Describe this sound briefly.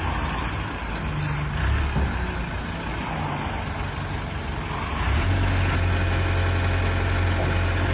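Diesel engine of a JCB 3CX backhoe loader running as the machine drives and manoeuvres, with its revs going up and down.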